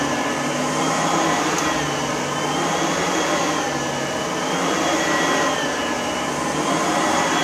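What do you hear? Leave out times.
Oreck upright vacuum cleaner switched on.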